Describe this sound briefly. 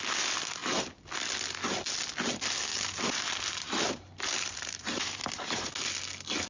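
Crunchy, crusty slime squeezed and pressed between the hands, crackling and crunching.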